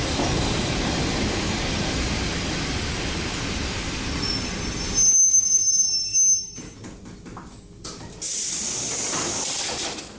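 ED4MK electric multiple unit coming to a stop: the steady rumble of the running gear cuts off about four and a half seconds in, with a high squeal from the brakes and wheels as it halts. A couple of seconds later comes a burst of compressed-air hiss lasting under two seconds.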